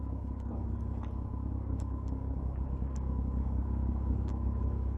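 A steady low rumble of running machinery, with a constant high thin hum over it and a few light clicks and knocks.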